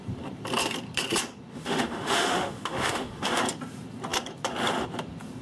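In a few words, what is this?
plastic tiles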